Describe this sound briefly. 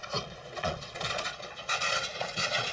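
Cat's claws catching and scraping on a mesh screen as it climbs, an irregular run of short scratchy clicks.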